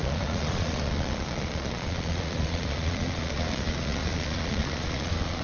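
Steady rushing of a waterfall's cascades: an even hiss with a low rumble under it.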